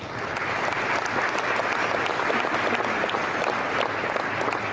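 Audience applauding: dense clapping that swells in just after the start and keeps going.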